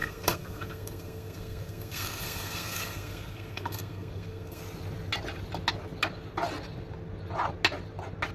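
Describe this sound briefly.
A steel spoon stirring a thick curry in an aluminium pot, clinking and scraping against the pot's sides at irregular intervals.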